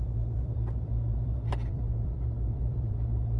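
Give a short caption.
A steady low rumbling hum of room machinery.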